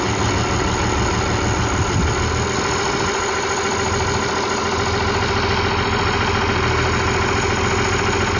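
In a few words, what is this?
engine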